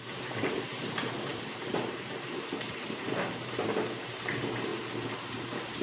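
Pot of milk tea with tea leaves simmering, a faint bubbling hiss. In the second half a plastic spoon stirs it as it foams up, with light clicks and scrapes against the aluminium pot.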